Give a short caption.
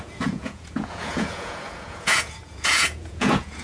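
An aerosol can of Varathane Professional polyurethane, fitted with a trigger grip, spraying in about twenty short hissing blasts, often two or three in quick succession. It is laying a fresh coat of polyurethane over a sanded patch of finish.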